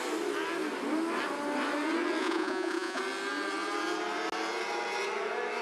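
Several wingless 600cc micro sprint cars racing together, their motorcycle engines running at high revs. The overlapping engine notes rise and fall as the cars accelerate and lift.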